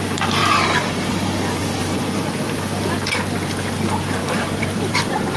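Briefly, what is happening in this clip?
Hot oil sizzling and crackling in a wok where shallots have just been fried, over a steady low hum.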